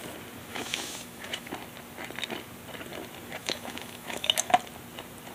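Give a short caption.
A mouthful of jelly beans being chewed, heard as faint, scattered wet clicks and smacks of the mouth.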